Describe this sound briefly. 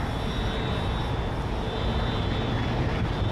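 Pilatus PC-12's single turboprop engine at takeoff power during the takeoff roll and liftoff.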